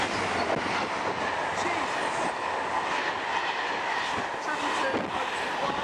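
GBRf Class 66 diesel-electric freight locomotive passing at speed, followed by a long train of hopper wagons running by with a steady rush of wheel noise and repeated clicks of wheels over the rail joints.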